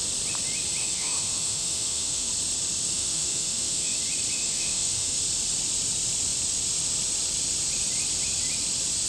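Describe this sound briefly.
Steady, high-pitched drone of an insect chorus from the surrounding summer woods.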